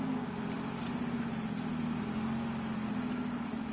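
An off-road 4x4's engine running at a steady, moderate speed, its pitch rising and falling slightly, with an even hiss over it and a couple of faint ticks about half a second in.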